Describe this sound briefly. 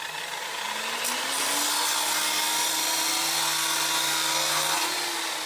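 Power tool cutting through the hard ABS plastic borehole casing.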